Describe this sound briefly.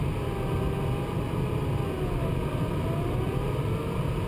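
Steady rush of airflow inside the cockpit of a DG-300 glider in flight.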